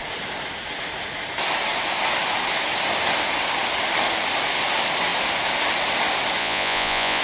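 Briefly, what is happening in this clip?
Waterfall: falling water rushing and splashing in a steady, dense wash of noise.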